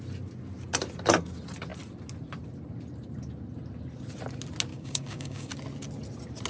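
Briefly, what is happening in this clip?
Hands working around a potted bonsai: rustling and crinkling of a plastic strip pulled away from around the pot, with scattered clicks and taps from handling the pot.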